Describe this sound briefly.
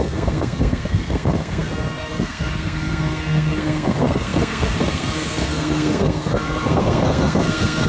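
Electric polishing machine running, a steady motor drone with irregular knocks and scuffs as it works over a window.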